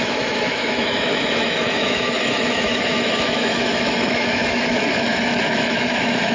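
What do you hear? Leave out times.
Stainless-steel Ascot electric kettle heating water.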